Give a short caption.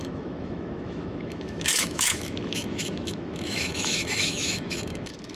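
Spinning reel being cranked in a steady retrieve, a continuous gear whir.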